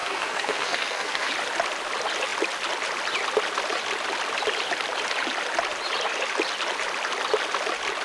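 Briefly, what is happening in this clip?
Running water: a stream babbling steadily, with no pauses.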